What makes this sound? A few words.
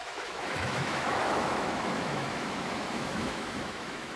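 ambient noise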